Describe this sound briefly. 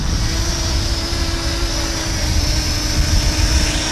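Parrot Anafi quadcopter hovering close by as it comes in to land, its propellers and motors giving a steady whine over heavy wind rumble on the microphone.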